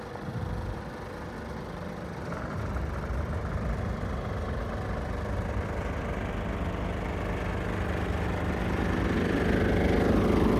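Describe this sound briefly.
Scania P450 truck's 13-litre inline-six diesel idling steadily.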